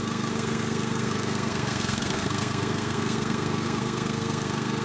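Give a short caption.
Small gasoline engine on a homemade towable hydraulic backhoe catching and settling into a steady run, driving the hydraulics while the boom and bucket are worked.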